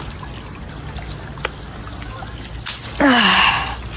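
A few light snaps of dry twigs, with a sharp one just before three seconds in. Right after it comes a short, breathy vocal burst, a huff or grunt of effort that falls in pitch.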